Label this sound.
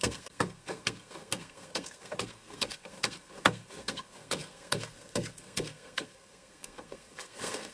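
digging tool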